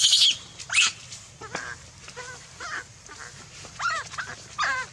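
Infant macaque crying: a loud, shrill screech at the start and another about a second in, then a string of shorter squealing cries that bend up and down in pitch.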